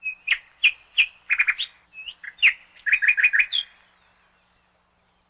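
Small bird chirping: short, sharp chirps, first singly and then in quick runs of four or five, ending about three and a half seconds in.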